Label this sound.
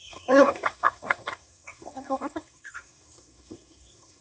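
chicken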